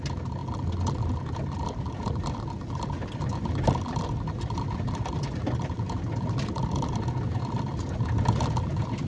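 Steady low rumble of a car driving on a wet dirt road, heard from inside the cabin, with a faint steady whine over it. Scattered light ticks run through it, with one sharper click about three and a half seconds in.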